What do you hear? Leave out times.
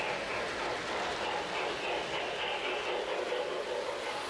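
O-scale three-rail model trains running past on the track: a steady metallic rumble of wheels on rail.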